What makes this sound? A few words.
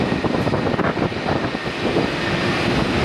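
jet engine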